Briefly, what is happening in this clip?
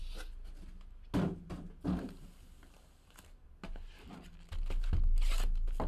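Cellophane shrink-wrap torn and crumpled off sealed trading-card boxes, with the cardboard boxes opened and the foil-wrapped packs crinkling as they are pulled out and stacked.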